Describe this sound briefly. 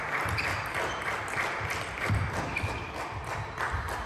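Table tennis rally: the celluloid ball is struck by rubber-faced paddles and bounces on the table. It comes as a series of sharp, irregularly spaced clicks over steady hall noise.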